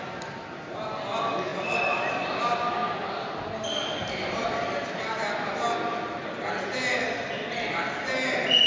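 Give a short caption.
Echoing chatter of many voices in a large gymnasium, with an occasional thud and three high steady whistle blasts from a referee's whistle.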